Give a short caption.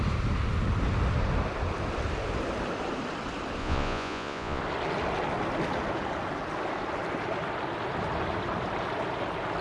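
Shallow river water rushing and splashing over stones in a steady wash.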